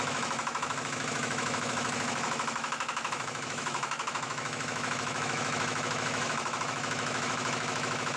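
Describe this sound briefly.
Single-cylinder diesel engine powering a clay interlocking brick press, running steadily with a fast, even knock.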